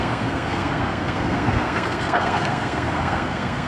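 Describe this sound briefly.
Diesel engine of a tracked rotary piling rig running steadily under load, with a few short metallic clanks from the drill stem and casing.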